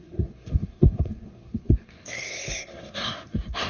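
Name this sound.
toy tapping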